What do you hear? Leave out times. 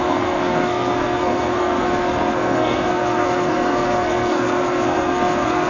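A steady mechanical hum holding one pitch, with a fast, high, pulsing insect chirp above it.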